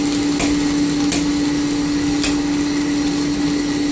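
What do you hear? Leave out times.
Forge blower running with a steady motor hum, forcing air into a blacksmith's forge fire.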